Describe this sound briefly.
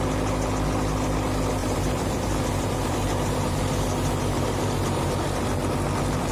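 Belarus 510 tractor's diesel engine running at a steady speed, driving a thresher that hums along with it.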